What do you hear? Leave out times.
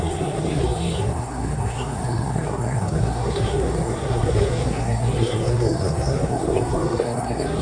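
Insects chirring in one steady, high-pitched tone, over a low rumble, with a few short high chirps scattered through.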